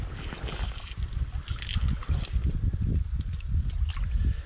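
Creek water sloshing and splashing close to the microphone in irregular low thumps, with a faint steady high-pitched whine underneath.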